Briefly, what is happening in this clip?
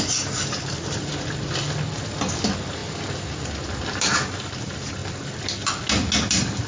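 Chicken karahi sizzling steadily over high heat in a karahi, with a metal spoon stirring and clinking against the pan a few times.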